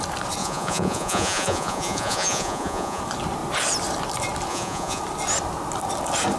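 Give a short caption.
Bichon Frise dog licking an empty ceramic plate clean, with scattered clicks and knocks as her tongue and nose push against the plate.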